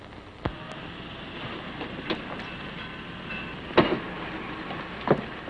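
Steady hiss of an old film soundtrack with a few sharp pops and clicks, about a half, two, three and a half and five seconds in.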